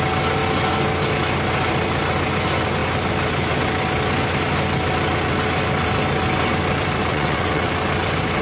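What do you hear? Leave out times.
Tractor engine running steadily as the tractor drives along.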